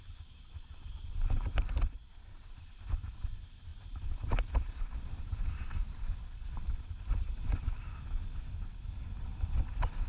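Wind rumbling on a helmet-mounted camera's microphone as a mountain bike rolls down rocky, sandy singletrack, with sharp clattering knocks from the bike going over rocks every few seconds.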